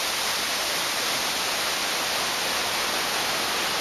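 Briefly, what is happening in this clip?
Man-made waterfall cascading over large boulders.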